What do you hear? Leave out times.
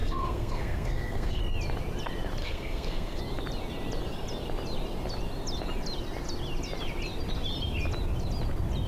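Several birds singing and chirping, many overlapping calls, over a steady low rumble.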